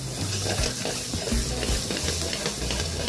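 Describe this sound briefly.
A block of butter sizzling and crackling as it melts into hot olive oil with garlic cloves and a dried chili in a frying pan over high flame, with many sharp pops over a steady hiss as the butter foams.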